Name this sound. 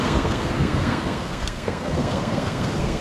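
ocean waves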